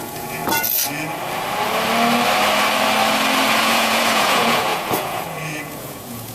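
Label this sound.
cooling fan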